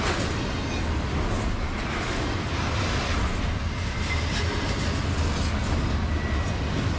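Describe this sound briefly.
Double-stack intermodal freight train rolling slowly past at restricted speed: a steady low rumble of steel wheels on rail, with occasional faint clicks from the wheels and well cars.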